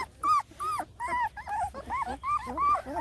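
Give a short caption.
Two-week-old black and tan coonhound puppies whimpering.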